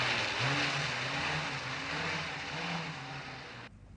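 A car engine revving, its pitch rising and falling over a loud rushing noise; the sound fades in the later seconds and cuts off suddenly just before the end.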